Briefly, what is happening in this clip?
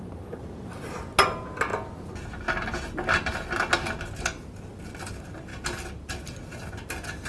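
Metal hand tools clinking against the Moto Guzzi Breva 750's muffler mounting hardware while the muffler is being unbolted: scattered sharp metallic clinks.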